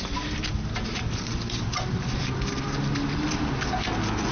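Light, irregular clicks and taps of gloved hands handling a brake caliper and its loosened caliper bolts, over a faint low steady hum.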